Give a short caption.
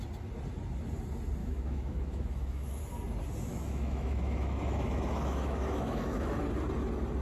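A CrossCountry InterCity 125 High Speed Train's coaches rolling slowly past as it pulls away.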